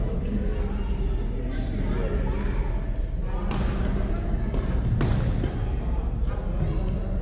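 Badminton rackets striking shuttlecocks in a large gymnasium hall, with two sharp cracks about three and a half and five seconds in and a few softer hits, over the steady hubbub of people talking on the courts.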